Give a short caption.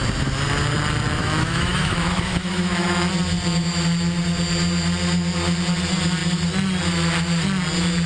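Multirotor drone's electric motors and propellers spinning up for takeoff.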